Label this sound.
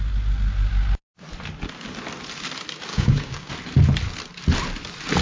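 footsteps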